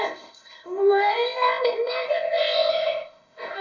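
A woman singing a tune in long, held notes that climb slowly in pitch, in two phrases with a short break about three and a half seconds in.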